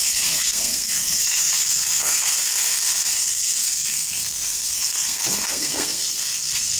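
Whole and crushed spices (fennel seeds, cumin, red chilli flakes, coriander seeds and nigella seeds) sizzling steadily in hot oil in a frying pan on a low flame, stirred with a silicone spoon, with a couple of soft scrapes.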